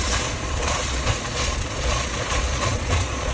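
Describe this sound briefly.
Turkey cold-cut slices sizzling in a little oil in a nonstick frying pan, a steady crackling hiss. Faint clicks and scrapes come from a metal spoon pressing and moving the slices in the pan.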